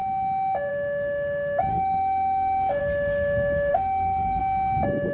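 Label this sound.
level crossing alarm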